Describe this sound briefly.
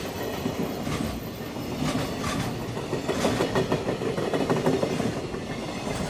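Freight train's container wagons rolling past at speed, with a steady clickety-clack of wheels over the rail joints.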